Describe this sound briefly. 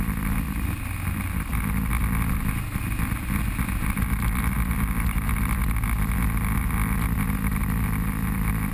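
Off-road vehicle engine running at a fairly steady pace, a loud low drone that rises and dips a little with the throttle.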